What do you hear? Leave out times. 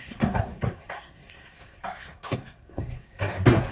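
A person chewing food, with wet lip smacks and mouth clicks at irregular intervals.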